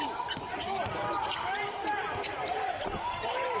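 Basketball dribbled on a hardwood court during live play, with repeated bounces and sneakers squeaking.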